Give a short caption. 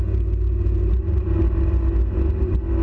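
Marcos race car's engine at racing speed, heard from inside the cockpit over a heavy low rumble. The engine note climbs through the revs again and again, with short breaks at the gear changes.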